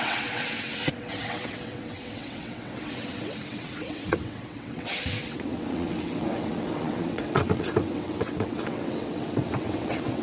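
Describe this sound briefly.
Hands working the plastic inner trim panel of a car's rear door: a few brief bursts of scraping, rustling hiss.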